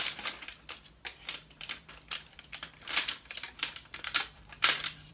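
Thin protective plastic film crinkling and crackling in quick irregular bursts as it is peeled off a drone's remote controller, with one louder crackle near the end.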